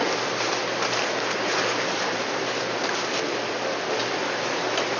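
Steady rushing hiss like running water, with faint scattered clicks and taps over it.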